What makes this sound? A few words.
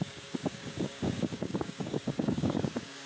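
electric fan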